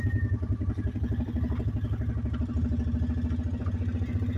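Small off-road farm vehicle's engine running steadily as it drives slowly over rough ground, an even pulsing drone with a held hum.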